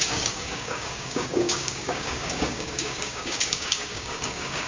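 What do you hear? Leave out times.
Two sun bears play-wrestling on a concrete floor: hard breathing and huffing.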